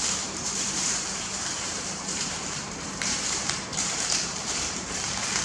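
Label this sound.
aluminium foil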